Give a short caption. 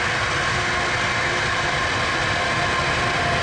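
Airbus A330neo's Rolls-Royce Trent 7000 turbofans running at low taxi thrust, a steady roar with a high engine whine made of several held tones.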